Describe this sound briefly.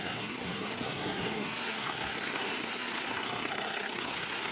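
Large mobile wood chipper running hard as a crane grapple feeds it bundles of branches, the engine and cutter drone mixed with a steady hiss of wood being chipped and blown out through the spout. The engine pitch wavers and recovers a few times as it takes the load.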